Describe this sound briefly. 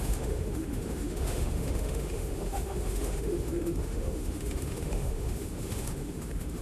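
Water running and trickling steadily in a shallow stone channel.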